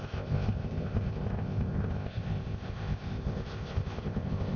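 Iveco Stralis truck's diesel engine running steadily as the truck reverses slowly, heard as a steady low rumble mixed with a fluttering noise like wind on the microphone.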